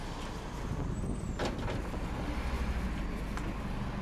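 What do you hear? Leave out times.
City bus engine running, heard from inside the moving bus, with the cabin's clicks and rattles.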